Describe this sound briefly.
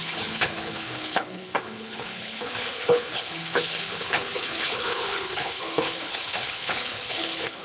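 Diced onions and whole spices sizzling in hot olive oil in a nonstick frying pan, a steady crackling hiss.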